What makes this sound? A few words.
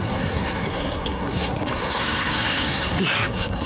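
fishing reel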